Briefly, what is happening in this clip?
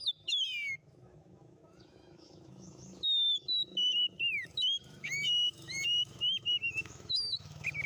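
Oriental magpie-robin singing in four loud runs of rapid, varied whistles and chattering notes.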